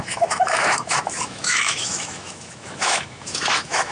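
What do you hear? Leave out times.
Plastic cooling-fan shroud with its fans being worked down out of a VW MK5 GTI, scraping and knocking against the surrounding parts. Scattered clicks and knocks.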